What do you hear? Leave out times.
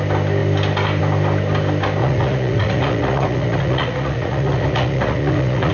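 Candy Grand'O Vita washing machine turning its drum during the wash.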